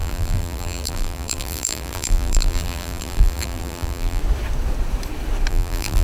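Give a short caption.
Scattered metallic clinks and light jingling of a figure-eight descender and carabiner being handled as climbing rope is threaded through, over a low rumble.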